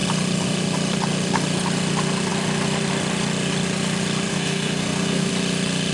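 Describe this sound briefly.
Steady mechanical drone with hiss that does not change throughout.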